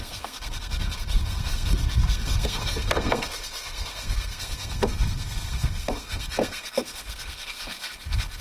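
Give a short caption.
Stiff detailing brush scrubbing foamed cleaning product over a plastic engine cover: an uneven rubbing and scratching, with a few sharp clicks. Irregular bursts of low rumble run underneath and are the loudest part.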